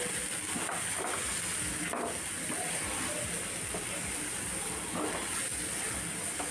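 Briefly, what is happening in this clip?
Spatula scraping and pressing a sticky date, nut, sesame and oat ladoo mixture around a nonstick frying pan, with a steady sizzle underneath.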